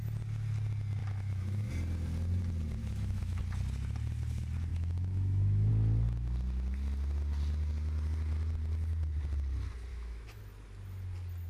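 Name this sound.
car engine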